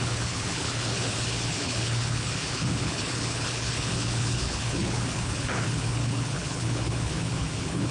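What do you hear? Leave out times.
Steady hiss from a wok of rice and vegetables cooking over a lit gas burner.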